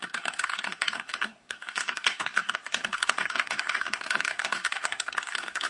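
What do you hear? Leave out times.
Fast, continuous typing on the E-Element Z-88 mechanical keyboard with brown switches: a dense run of key strokes with no click, since these tactile switches are the quiet kind.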